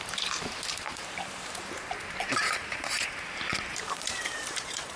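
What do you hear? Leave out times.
A person eating: chewing with scattered small clicks and taps.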